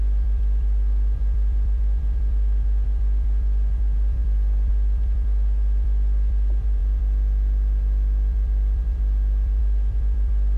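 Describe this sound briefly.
Steady electrical hum: a strong low drone with fainter steady tones above it, unchanging throughout.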